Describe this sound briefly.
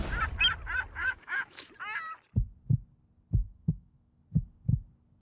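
A sound-design intro: a quick run of short, wavering honk-like tones.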